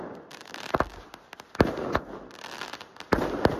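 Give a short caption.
A 200-gram consumer firework cake, Memory Fireworks' Northern Lights, firing shot after shot: rapid sharp bangs over continuous crackling.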